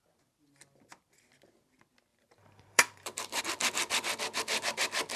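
Small wooden box body rubbed back and forth on a sheet of sandpaper laid flat on a workbench: hand sanding with quick, even scratchy strokes, about five a second. Before it, faint handling clicks and a sharp knock about three seconds in.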